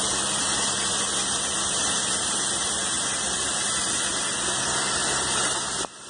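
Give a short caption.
High-pressure washer running, its water jet hissing as it blasts dirt off the finned condenser coils of an air-cooled chiller, over a steady machine hum.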